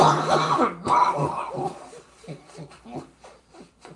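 A man coughing hard: two loud coughing bouts in the first two seconds, then smaller coughs that fade away.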